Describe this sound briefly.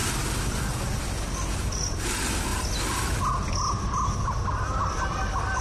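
Insects chirping steadily in a high register.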